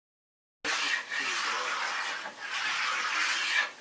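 Ski-waxing cork rubbed back and forth over warm hot-rubbed wax on a ski base: a steady scrubbing hiss that starts about a second in, in strokes a little over a second long, and drops off just before the end.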